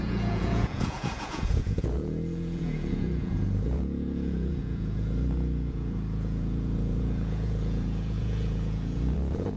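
2002 BMW M3's 3.2-litre inline-six, heard at its quad exhaust tips. It idles steadily with a couple of light throttle blips, then gives one quicker rev that rises and falls near the end. A few knocks of handling noise come in the first two seconds.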